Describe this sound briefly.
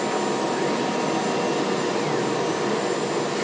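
Home-built CNC router running its first cutting job in MDF.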